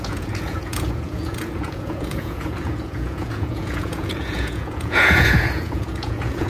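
Bicycle being ridden on a paved road: a steady low rumble of tyres and drivetrain, with a short burst of hissing noise about four and a half seconds in.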